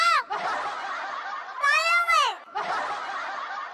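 A high-pitched voice laughing in a dubbed TikTok audio clip: a short vocal sound at the start and a longer one about two seconds in that rises and then falls in pitch, with a steady hiss of background noise between them.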